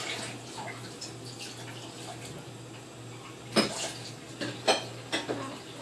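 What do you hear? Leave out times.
Dishes being washed at a sink: splashing water.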